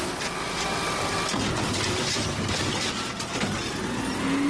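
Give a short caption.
Automated side-loading garbage truck emptying a curbside cart.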